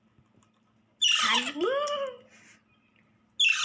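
Parakeet chicks giving two loud, harsh begging squawks while being hand-fed: the first about a second in, falling and then rising and falling in pitch, the second near the end, falling in pitch.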